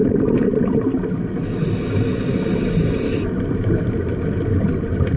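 Scuba diver breathing underwater through a regulator. A low bubbling rumble of exhaled air is followed about two seconds in by a hissing inhale lasting under two seconds, then another rumble of exhaled bubbles near the end.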